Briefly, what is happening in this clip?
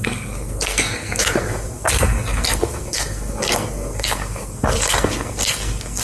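Close-miked chewing of soft idli dipped in sambar.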